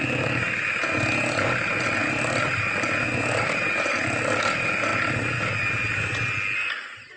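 Electric hand mixer running steadily, its twin beaters whirring through a butter-and-flour mixture in a glass bowl, with a steady high whine. It is switched off about six and a half seconds in and runs down quickly.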